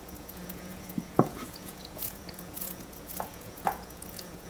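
Ketchup bottle held upside down and squeezed over a glass measuring cup: a few faint, scattered clicks and soft squelches, the loudest about one and a half seconds in, over a faint low steady hum.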